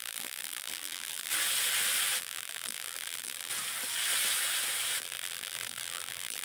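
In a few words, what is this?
frying pan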